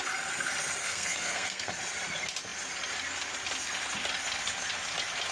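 Model train, a locomotive hauling coaches, running along the layout's track: a steady mechanical running noise with many small clicks and ticks from the wheels on the rails.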